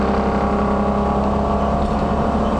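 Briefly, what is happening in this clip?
A 1966 Dodge Dart race car's engine running hard on track, its pitch rising and falling as the driver accelerates and lifts through the corners, heard from a hood-mounted camera.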